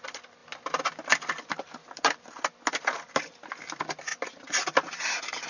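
Large cardboard shipping box being handled and its taped flaps pulled open: a run of scrapes, knocks and crinkles of cardboard, with a longer rasp about four and a half seconds in.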